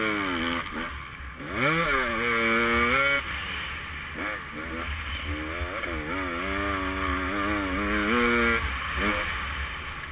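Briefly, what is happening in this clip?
Dirt bike engine ridden hard round a motocross track, heard close up from on board: the revs climb and drop again and again as the rider works the throttle and gears, with brief lulls when the throttle is shut. Wind rush on the microphone underneath.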